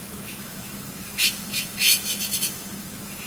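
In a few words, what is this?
paintbrush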